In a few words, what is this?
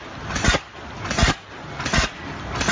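bag making machine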